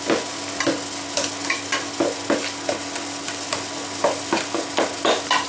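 Spoon stirring and scraping thick banana fritter batter in a plastic bowl, with irregular clicks and knocks of the spoon against the bowl.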